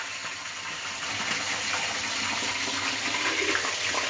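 Crab shells and claws frying in hot oil in a cooking pot: a steady sizzling hiss that swells a little about a second in.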